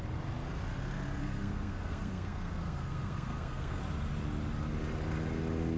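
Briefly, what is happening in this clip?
Yamaha M-Slaz's single-cylinder 150 cc engine running under a rider on the road, its pitch rising and falling several times as the bike speeds up and slows. A steady rush of wind and road noise runs underneath.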